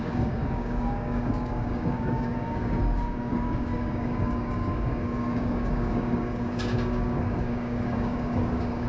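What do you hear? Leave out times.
Hakodate City tram running, heard from inside the car: a steady rumble and hum.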